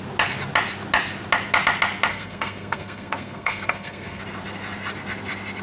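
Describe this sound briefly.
Chalk writing on a chalkboard: quick runs of short taps and scratches as the chalk strikes and drags across the board, with brief pauses between words.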